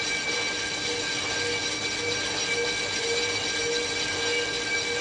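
Large engine lathe running, its spindle and faceplate turning a metal pump sleeve while the tool faces its end. A steady mechanical whine with several high tones and a wavering lower one over the gear and cutting noise.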